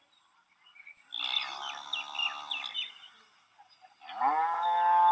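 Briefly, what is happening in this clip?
Cattle mooing.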